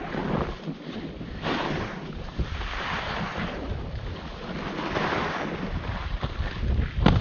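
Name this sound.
skis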